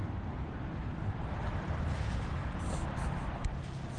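Steady low hum of motor vehicle traffic, with a single sharp click about three and a half seconds in.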